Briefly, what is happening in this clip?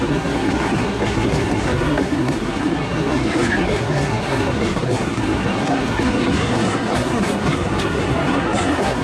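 Heritage passenger carriages of a train rolling past close by, steel wheels running on the rails in a steady rumble.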